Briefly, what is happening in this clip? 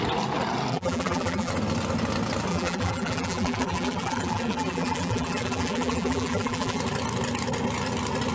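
Drag-racing car engines running loud.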